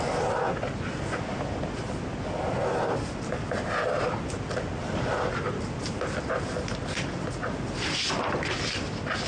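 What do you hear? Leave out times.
A sheet of paper being folded by hand on a tabletop: intermittent rustling and rubbing as fingers press and run along the creases.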